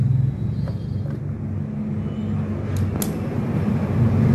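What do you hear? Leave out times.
Sharp metallic clicks of a hand tool working the mounting bolts of an AC servo motor, over a steady low rumble.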